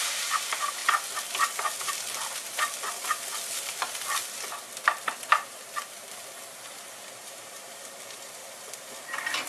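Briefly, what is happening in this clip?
Chopped onion sizzling in a nonstick frying pan, stirred and scraped with a wooden spatula.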